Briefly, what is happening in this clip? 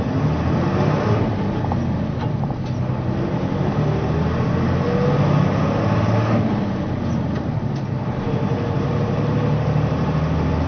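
Diesel engine of a 1999 Nissan Diesel Space Runner (KC-RM211GAN) non-step bus, running on the road.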